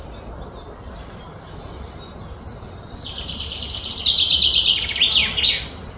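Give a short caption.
Birds calling outdoors.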